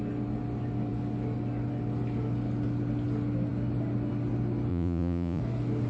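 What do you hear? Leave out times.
A steady motor hum with a low drone, even and unchanging.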